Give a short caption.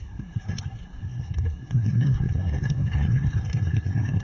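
Scuba diver breathing through a regulator underwater.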